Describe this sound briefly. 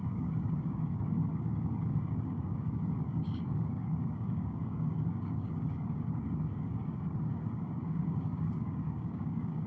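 Steady low road and engine noise inside a moving car's cabin at traffic speed.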